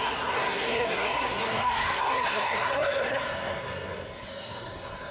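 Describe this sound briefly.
Basketball play in a large, echoing hall.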